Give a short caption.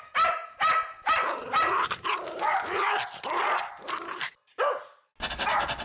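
Dogs barking loudly and aggressively in quick runs of barks, several separate recordings cut one after another with brief silent breaks.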